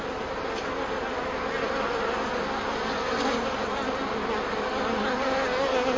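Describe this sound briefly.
Honeybees from a package colony humming steadily around an open top-bar hive.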